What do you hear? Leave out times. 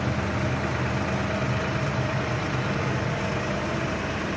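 Silage baler running steadily: a loud, continuous machinery drone with a steady low hum.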